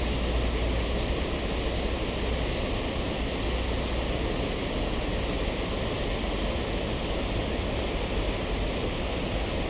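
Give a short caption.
Steady rush of water pouring over a low concrete weir into the river.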